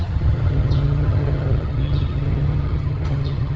Small street, Bird sounds, Traffic Sound
Yuchi Township, 131縣道322-352號, 18 May